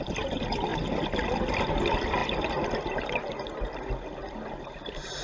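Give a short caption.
A scuba diver breathing through a regulator underwater.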